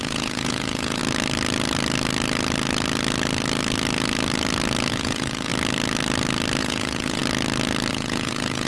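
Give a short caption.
Harley-Davidson Forty-Eight's air-cooled 1200 cc V-twin running through loud Vance & Hines exhausts. The engine note holds steady at an even pitch, with no revving.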